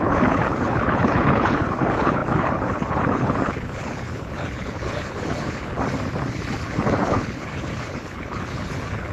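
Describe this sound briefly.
Small boat under way: its motor and the rush of water against the hull, with wind buffeting the microphone.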